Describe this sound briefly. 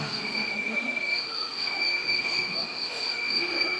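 A steady, high-pitched, cricket-like trill that pulses slightly, with faint voices underneath.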